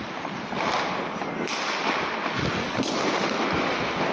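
Fireworks and firecrackers going off all around in a continuous crackle and rumble, broken by sharp bangs every second or so.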